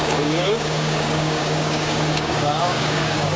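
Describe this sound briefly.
AC Cobra replica's V8 engine running at a steady pitch under way.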